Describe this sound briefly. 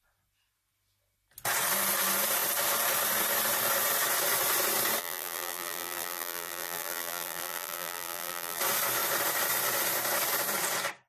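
DeLonghi KG79 electric burr grinder running, grinding coffee beans.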